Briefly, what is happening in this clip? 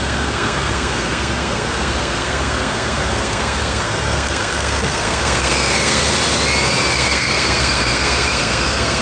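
Diesel engine of a Kobelco TLK 860 tractor loader backhoe running, with a low, even beat.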